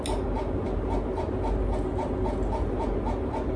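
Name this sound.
ticking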